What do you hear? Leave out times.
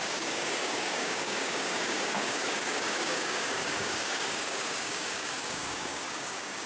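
Ocean surf: a steady rush of waves that swells and eases.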